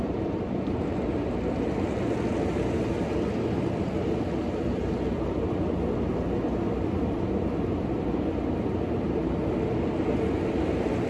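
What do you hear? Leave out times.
Automatic car wash machinery heard from inside the car.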